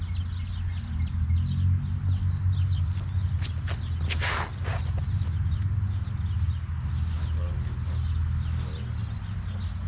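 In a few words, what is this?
wind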